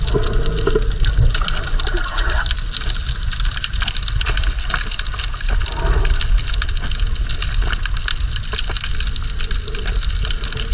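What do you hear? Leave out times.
Water heard underwater through a snorkel-mask GoPro.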